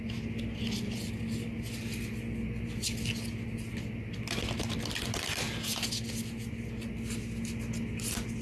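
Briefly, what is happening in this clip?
A deck of oracle cards being shuffled and handled by hand.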